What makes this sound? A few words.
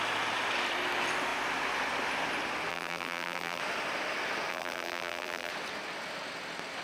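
traffic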